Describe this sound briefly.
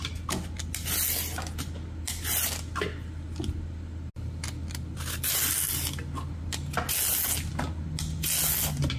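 Vegetable peeler scraping strips off a raw carrot.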